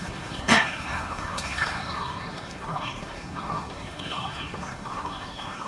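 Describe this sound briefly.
Fish and vegetable curry bubbling at a boil in a metal kadai over a wood fire, with a few sharp knocks of a metal spatula against the pan.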